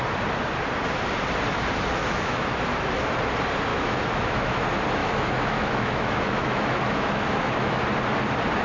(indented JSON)
{
  "title": "Dover Port, Dover, United Kingdom - Driving off the ferry",
  "date": "2015-07-08 19:44:00",
  "description": "Recorded on the interna mics of a Zoom H4n which was being held out of the window, this clip has the sounds of a walkie-talkie, car engines starting, and finally driving off the ferry and being buffeted by wind.",
  "latitude": "51.13",
  "longitude": "1.34",
  "altitude": "9",
  "timezone": "GMT+1"
}